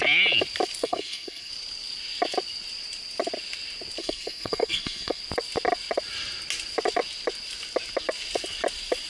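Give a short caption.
A mountain bike clattering along a bumpy dirt trail, with frequent irregular sharp knocks and rattles, under a steady high insect drone.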